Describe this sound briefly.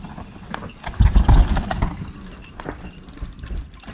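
Mountain bike moving over a rocky trail: scattered knocks and rattles of tyres and frame on stone.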